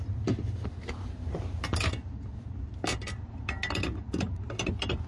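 Sharp metallic clicks and clinks of a door-hinge spring compressor tool and its compressed coil spring being worked into a Chevy Silverado door hinge. About a dozen clicks, some in quick clusters, over a steady low hum.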